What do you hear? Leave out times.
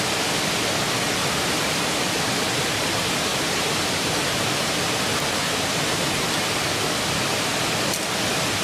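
Steady, even rushing noise with no pitch or rhythm.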